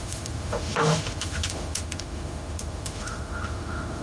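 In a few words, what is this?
pepper mill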